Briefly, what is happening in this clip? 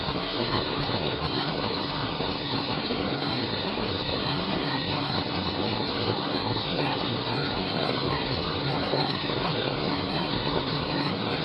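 Helicopter engine and rotor noise heard from inside the cabin in flight: a loud, steady drone with a constant low hum.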